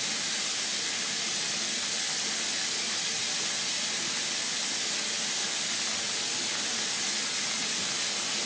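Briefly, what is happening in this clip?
Broth and cornstarch sauce simmering in a hot wok with a steady hiss as it starts to thicken.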